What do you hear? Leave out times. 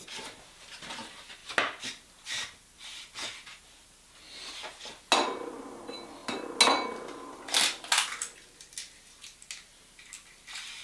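A string of sharp taps, knocks and clinks from eggs, a cardboard egg carton and a glass bowl being handled on a kitchen worktop as eggs are cracked into the bowl.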